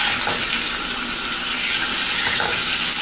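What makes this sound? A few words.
frying food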